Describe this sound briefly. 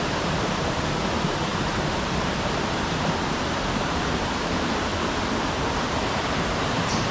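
Fast-flowing river water rushing steadily, a swift current being waded across.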